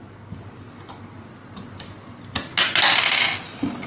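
Small plastic LEGO pieces clicking faintly as they are fitted onto a build. About two and a half seconds in comes a loud clatter of about a second as a LEGO crab piece springs off and lands on the table.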